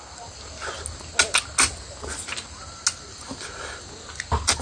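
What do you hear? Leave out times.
A person eating rice and pork by hand and chewing, with several sharp mouth clicks and smacks.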